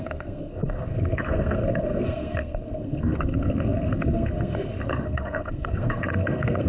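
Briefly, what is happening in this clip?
Scuba diver breathing through a regulator underwater.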